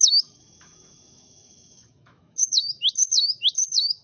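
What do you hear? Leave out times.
Cinereous tit (gelatik batu) singing: three bursts of quick, down-slurred whistled notes.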